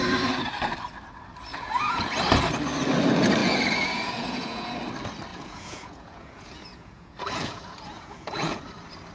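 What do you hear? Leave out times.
Traxxas X-Maxx RC monster truck's brushless electric motor whining, rising and falling in pitch as the truck accelerates and slows again and again.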